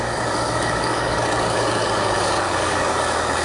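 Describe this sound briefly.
Heavy diesel engine of a lightning-weeder rig, a field machine carrying a big generator and transformers for its 25,000-volt zapper bar, running steadily under load.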